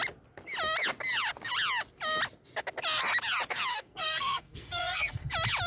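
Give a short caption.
Nestling birds begging in the nest: a dense, rapid stream of short, high squeaky chattering calls with only brief pauses.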